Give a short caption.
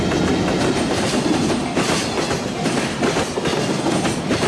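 Freight trains passing close by at speed, their steel wheels clattering heavily and rapidly over rail joints.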